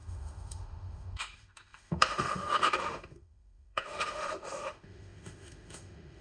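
A small kitchen knife scraping across a bamboo chopping board, twice, each pass lasting about a second, while minced aromatics are pushed off the board into a bowl.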